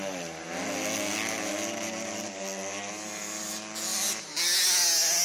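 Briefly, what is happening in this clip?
Several dirt-bike engines racing around a dirt flat track, revving up and down through the gears and corners.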